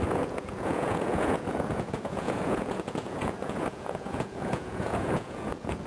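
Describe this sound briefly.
Aerial fireworks shells bursting in quick succession: a dense, unbroken run of bangs and crackles.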